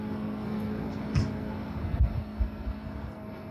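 Steady low hum, with a click and a few dull thumps in the middle, the loudest about two seconds in.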